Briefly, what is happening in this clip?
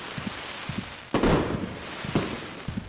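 Fireworks going off.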